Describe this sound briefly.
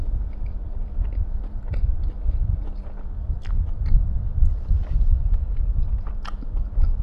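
Close-miked chewing and biting of roti john, a filled bread sandwich with chicken, sausage and cheese, eaten by hand: wet mouth sounds with small clicks and soft crunches.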